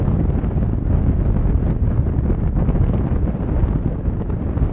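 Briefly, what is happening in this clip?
Wind rushing over the microphone of a motorcycle at road speed: a loud, steady buffeting with the bike's running noise beneath it.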